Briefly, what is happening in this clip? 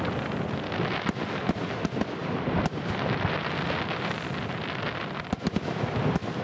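Fireworks display: aerial shells bursting one after another, a dense, almost unbroken run of bangs and booms.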